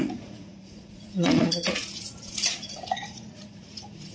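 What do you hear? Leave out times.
Chopped raw mango pieces scooped with a steel tumbler and tipped into a plastic tub.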